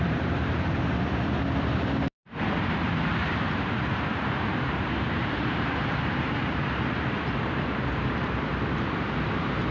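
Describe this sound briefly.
Steady road traffic.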